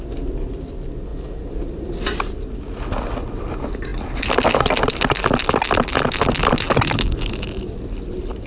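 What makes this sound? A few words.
gravel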